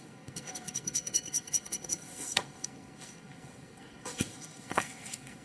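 Paper scratch-off lottery tickets being handled and swapped on a desk: faint rustling and scraping of the card for a second or so, then a few light taps and clicks as a ticket is set down.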